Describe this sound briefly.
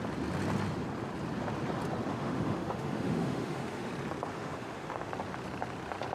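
A vehicle running as it moves slowly over rough grassland, heard as a steady rushing noise.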